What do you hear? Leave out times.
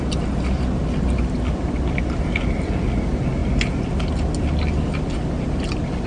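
Chewing and biting into fried chicken, with scattered small crunchy clicks, over a steady low rumble from the vehicle.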